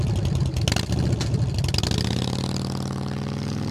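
Harley-Davidson V-twin motorcycle engine revving as it pulls away, its pitch climbing slowly through the second half.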